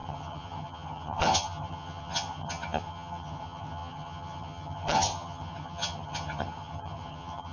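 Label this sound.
air rifle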